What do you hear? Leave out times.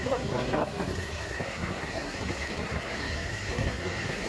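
Intermodal freight train of truck trailers on flatcars passing close at speed: a steady rumble of wheels on rail with scattered clacks over the rail joints and a faint, steady high wheel squeal.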